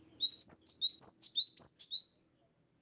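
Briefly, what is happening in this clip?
Cinereous tit singing.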